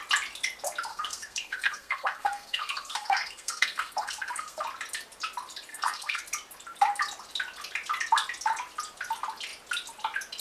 Lithuania, Utena, in the desolate well
some desolate well with stench of dead beaver inside